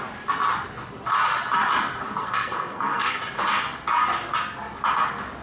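Steel parts of a flat-pack computer table being handled during assembly: about a dozen irregular light metallic clinks and knocks, each with a short ring.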